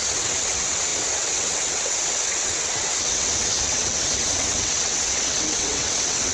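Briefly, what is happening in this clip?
Cicadas buzzing steadily over the rushing of a stream.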